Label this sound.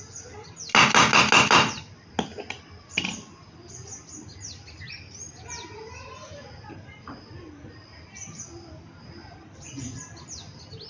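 padlock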